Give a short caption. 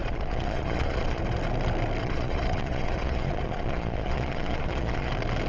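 Air Tractor 802's turboprop engine and propeller running steadily in low flight, heard from inside the cockpit together with the rush of air.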